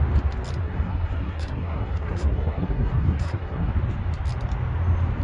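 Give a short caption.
Small scattered clicks and clinks of metal parts and tools being handled while the poppet valve assembly is fitted back onto a Mercury two-stroke outboard, over a steady low rumble; the engine is not running.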